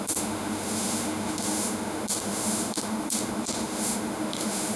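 Small cut PVC blocks set down one by one on a tabletop: a handful of light, sharp clicks, two close together near the start and the rest spread over the next few seconds, over a faint steady hum.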